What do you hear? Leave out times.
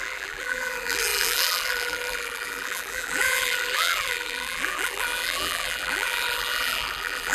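Several small nitro glow engines of on-road RC race cars screaming at high pitch, overlapping, each rising as a car accelerates and dropping as it brakes for the corners.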